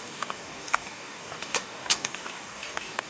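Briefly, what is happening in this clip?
Domestic cat chattering: short runs of quick, sharp jaw clicks.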